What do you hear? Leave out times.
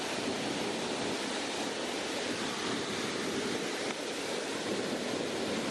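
Small woodland waterfall pouring onto rock into its plunge pool: a steady rush of falling water.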